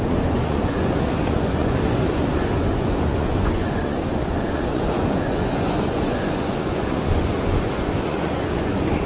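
Surf breaking and washing over a rocky reef shore, a steady rushing noise, with wind buffeting the microphone.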